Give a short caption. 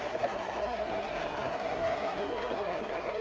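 Inside a BART train car running through a tunnel: steady, loud running noise from wheels and track with a pitched whine held throughout.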